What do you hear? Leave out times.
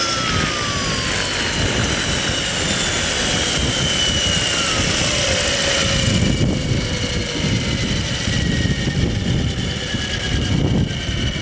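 Align T-REX 600E electric RC helicopter heard from its onboard camera: the motor and drivetrain whine steadily over a gusty rumble of rotor wind.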